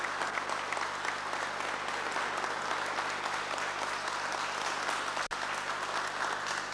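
Crowd applauding steadily, with a momentary dropout about five seconds in.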